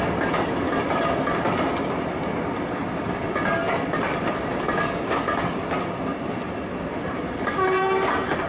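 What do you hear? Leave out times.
Class 31 diesel locomotive with its English Electric V12 engine, hauling coaches past.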